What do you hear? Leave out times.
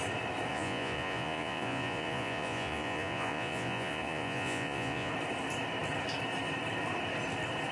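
Water running steadily into a bathtub, an even rushing hiss.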